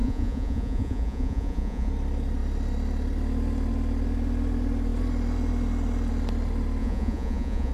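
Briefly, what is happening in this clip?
BMW GS boxer-twin motorcycle engine running at road speed.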